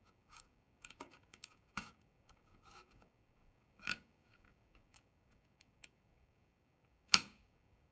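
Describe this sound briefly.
Scattered small metallic clicks and taps of an Allen key and a flat wrench working the wheel bolts and nuts of a 3D printer's V-track build-plate carriage, loosening the wheels.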